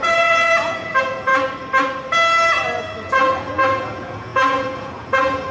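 Diesel locomotive's horn sounding a rhythmic run of about ten toots, mostly short with two longer blasts, switching between two different chords.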